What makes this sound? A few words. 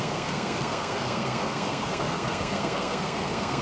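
stream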